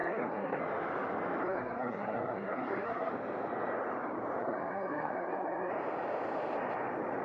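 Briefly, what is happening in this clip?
Boeing 767 freighter's jet engines spooling up into reverse thrust just after touchdown.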